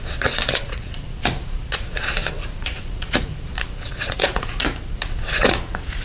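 Tarot cards being drawn from a deck and laid down on a wooden table: a scattered series of short snaps, slaps and rustles of card stock, about a dozen in all.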